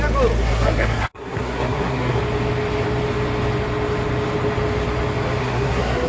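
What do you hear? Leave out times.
Fishing boat's inboard engine running steadily under way, a loud low drone.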